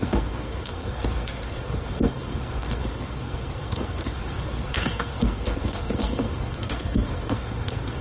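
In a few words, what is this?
paper handling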